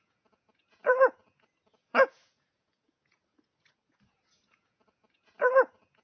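A dog barking: four short barks in two pairs, about three seconds apart, with dead silence between them.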